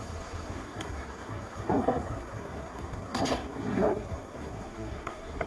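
Minced beef and canned tomatoes frying in a pan with a soft steady sizzle, broken by a few knocks and scrapes from a wooden spatula and a bowl; the loudest knock comes about three and a half seconds in.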